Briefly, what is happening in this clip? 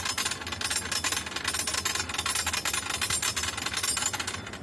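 A wooden torsion ballista being spanned with a hand lever, its drawing mechanism giving rapid trains of sharp clicks like a ratchet and pawl.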